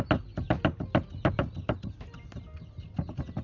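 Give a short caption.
A meat cleaver chopping and mincing garlic and shallots on a round wooden chopping board.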